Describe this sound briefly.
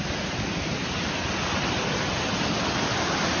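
Ocean surf breaking and washing up the beach: a steady rushing noise with no break.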